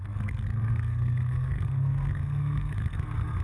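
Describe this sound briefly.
Yamaha FJR1300 motorcycle's inline-four engine running at road speed, its pitch shifting up and down several times with throttle and gear changes. A clicking rattle runs through it from the camera's loose fairing mount.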